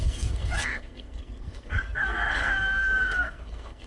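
A rooster crowing once, a single long call starting about two seconds in and lasting over a second. Before it, in the first second, there is a short stretch of rustling noise.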